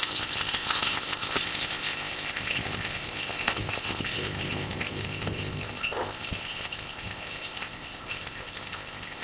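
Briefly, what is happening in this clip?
Fish pieces sizzling in oil in a frying pan.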